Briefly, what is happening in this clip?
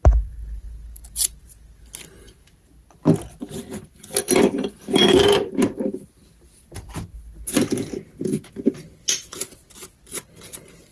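Intermittent handling noises from working with a camera lens adapter and lens on a tabletop: scattered clicks, scrapes and rustling.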